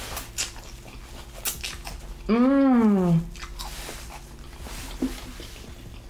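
Close-up chewing and biting of pho noodles and beef, with small wet mouth clicks throughout. About two and a half seconds in comes a loud hummed 'mmm' of enjoyment, its pitch rising then falling, lasting under a second.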